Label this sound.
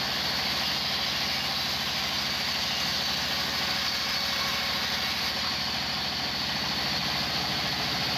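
band saw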